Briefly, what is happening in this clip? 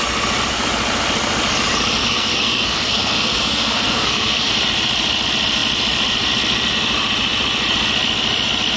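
Semi truck's diesel engine idling steadily during a soapy-water leak test of the cracked compressor-to-dryer air line.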